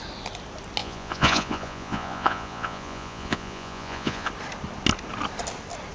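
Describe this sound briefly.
A dog chewing on an egg in its shell.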